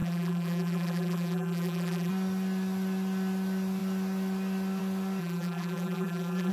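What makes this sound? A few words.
orbital sander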